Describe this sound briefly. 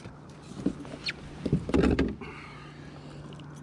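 Knocks and rustling as a freshly caught bass is handled in a landing net against a plastic kayak, in two short bouts.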